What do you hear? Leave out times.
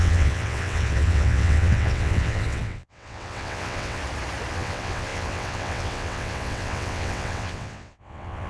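Shallow creek water rushing and splashing over rocks in a steady noisy wash with a strong low rumble underneath.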